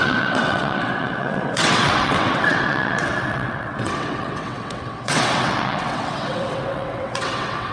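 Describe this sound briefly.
Badminton rally.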